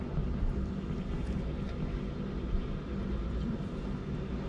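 Steady low background hum and rumble, with one brief knock about halfway through.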